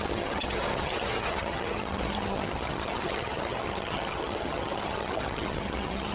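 Small sea waves washing and splashing against the rocks of a jetty, a steady wash of surf.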